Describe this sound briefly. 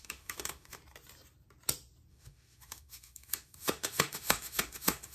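A deck of cards shuffled by hand, overhand.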